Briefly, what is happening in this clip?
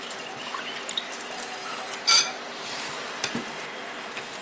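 Wet scooping and dripping as a metal ladle moves soaked rice and urad dal with water from a glass bowl into a steel mixer jar, with a few short clinks of the ladle.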